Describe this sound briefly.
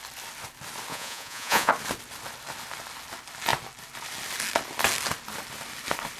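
Bubble wrap crinkling and rustling as it is pulled apart by hand, with a few sharp, louder crackles now and then.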